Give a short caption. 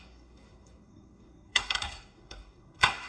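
Metal knife and fork clinking and scraping on ceramic dinner plates in several sharp strokes, with a plate set onto another plate.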